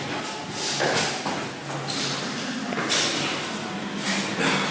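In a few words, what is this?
punches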